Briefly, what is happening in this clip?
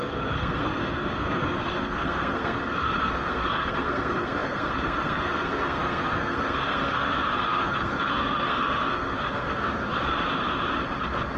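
Riding on a 1994 BMW F650 motorcycle: wind rushing over the microphone with the engine underneath.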